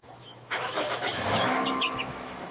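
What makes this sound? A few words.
car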